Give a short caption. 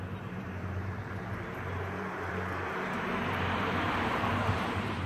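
A vehicle passing by.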